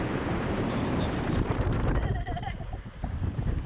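Wind rushing over the microphone of a camera mounted on a Slingshot ride capsule as it swings through the air. The rush eases about two seconds in, and a rider's short voiced cry comes through.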